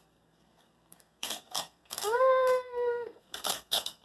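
Plastic wrapping of an L.O.L. Surprise ball crackling in a few short bursts as it is peeled open. In the middle a child's voice holds one high note for about a second, with no words.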